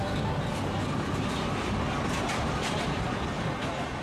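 Passenger train running, heard from inside the carriage: a steady rumble of the ride with a few sharp clacks just past the middle.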